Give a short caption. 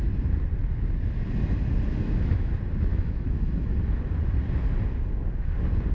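Wind buffeting the microphone of a helmet- or harness-mounted action camera in paraglider flight: a loud, steady low rumble.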